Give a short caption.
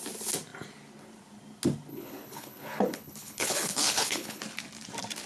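Plastic shrink-wrap being slit and pulled off a cardboard box: spells of crinkling and rustling, broken by a few sharp clicks and taps.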